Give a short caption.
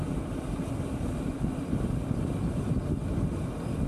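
Steady wind rushing over the microphone of a camera on a moving bike, a continuous deep rumble with no breaks.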